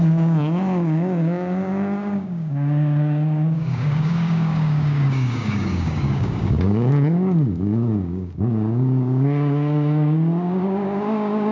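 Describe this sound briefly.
Lada rally car's engine revving hard on a gravel stage, its pitch climbing and dropping again and again through gear changes and lifts off the throttle.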